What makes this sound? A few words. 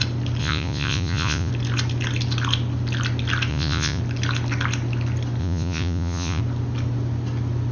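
dog drinking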